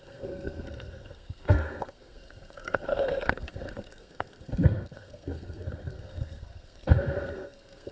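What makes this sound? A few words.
underwater water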